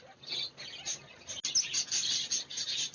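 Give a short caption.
Red-rumped parrots chirping and twittering with many quick, high, repeated calls that come in clusters through the whole stretch.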